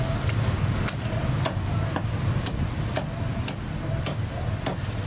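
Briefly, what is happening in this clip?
Meat cleaver chopping roast duck on a thick round wooden chopping block.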